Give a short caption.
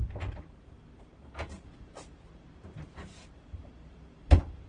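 A person moving about and stepping into place: scattered footsteps, knocks and clothing rustles.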